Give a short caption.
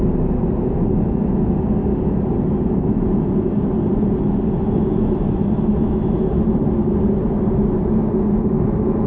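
Interior running sound of a JR Central 313 series electric train car (KuMoHa 313-307, Toshiba IGBT VVVF drive) at speed: steady rumble of wheels on rail with a steady hum underneath.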